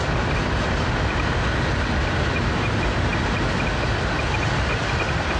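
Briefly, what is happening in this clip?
Freight cars of a Norfolk Southern train rolling past: a steady low rumble with wheels clicking over rail joints.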